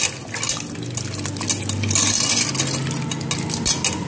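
Wet squishing and sloshing as a hand squeezes soaked tamarind pulp in water in a metal pot, with irregular light clinks against the pot.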